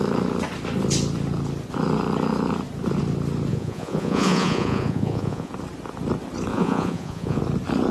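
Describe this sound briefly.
Tabby-and-white cat purring close to the microphone.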